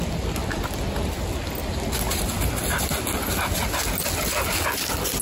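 A dog panting faintly, with short irregular crackles starting about two seconds in and growing louder toward the end.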